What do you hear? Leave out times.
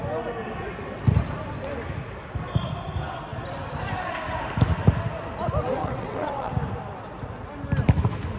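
Indoor volleyball play: sneakers squeaking on the sport court, sharp smacks of the ball being hit at intervals, and players' voices calling across the hall.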